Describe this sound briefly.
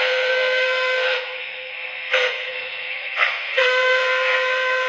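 Sound system of an MTH O-gauge Appalachian Timber Shay model locomotive playing a steam whistle: three blasts.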